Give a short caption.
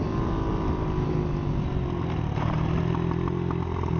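Pit bike's small single-cylinder engine running steadily as the bike rides along a dirt road, heard from a helmet-mounted camera.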